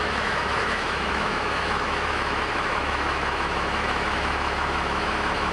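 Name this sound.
pickup truck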